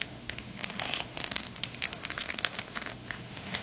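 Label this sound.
booster pack wrapper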